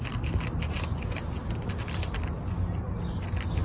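Cats crunching dry kibble from bowls: a quick run of small crisp clicks that thins out after about three seconds, over a steady low rumble.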